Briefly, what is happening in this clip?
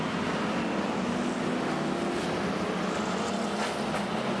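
A pack of speedway stock cars racing round the oval together, many engines running at once with their pitch rising and falling as the cars accelerate down the straights and lift for the bends.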